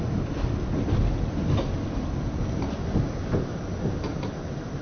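R68 subway train heard from inside the car as it slows into a station: a low rumble with wheels clicking over rail joints, the clicks coming further apart and the rumble fading as it comes to a stop.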